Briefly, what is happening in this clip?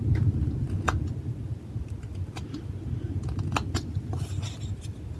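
Small carving knife whittling a wooden figure: faint, irregular slicing clicks and scrapes as thin shavings come off.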